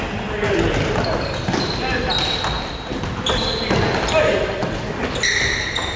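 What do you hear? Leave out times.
Futsal balls being kicked and trapped on a hardwood gym floor: repeated kicks and thuds echoing in a large hall, with short high shoe squeaks and indistinct players' voices.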